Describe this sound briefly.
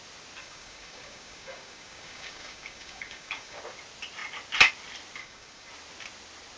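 Nylon straps and plastic buckles of a drop leg holster being fastened round the leg: a few faint clicks.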